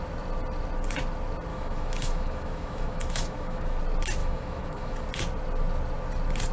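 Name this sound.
card holders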